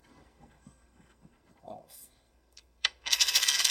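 A coin lands on a wooden desk about three seconds in with a sharp click, then rattles and spins for about a second before coming to rest. Before that there is only faint handling of a paper sticker sheet.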